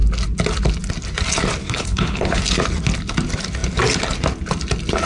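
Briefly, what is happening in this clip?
Metal spoon stirring a thick batter of grated potato, carrot, onion, egg and flour in a plastic bowl: irregular clicks and scrapes of the spoon against the bowl.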